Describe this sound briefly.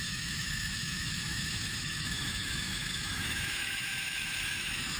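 Wind rushing over the microphone mixed with a zipline trolley's pulleys running along the steel cable during a fast ride.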